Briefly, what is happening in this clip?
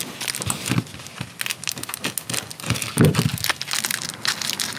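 Small plastic zip bag crinkling and tape tearing as a taped-up key is unwrapped by hand: a long run of faint, irregular crackles.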